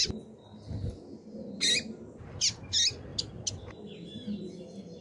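Female double-collared seedeater (coleiro) calling: six short, sharp, high chirps, one about a fifth of a second in, then five more between about two and four seconds in, the last four close together. A faint fast trill sounds in the background near the end.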